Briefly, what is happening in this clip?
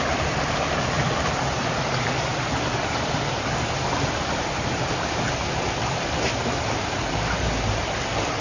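A creek flowing steadily, a constant rush of water.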